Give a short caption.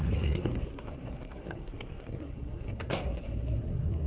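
Mountain bike riding on a dirt trail heard from a helmet camera: wind rumbling on the microphone and tyres rolling over dirt, with scattered clicks and rattles from the bike over bumps.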